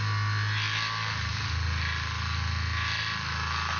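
Handheld percussion massage gun running pressed against the shoulder-blade muscles, a steady low buzz that drops to a deeper hum about a second in.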